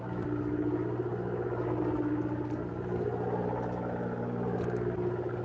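A fishing boat's motor running steadily with a low hum, and a higher tone above it that wavers up and down.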